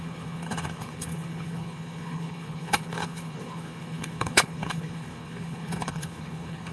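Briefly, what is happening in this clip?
Hand carving tool cutting and scraping into a wooden mask blank: irregular short clicks and scratches, a few sharper snaps among them, over a steady low hum.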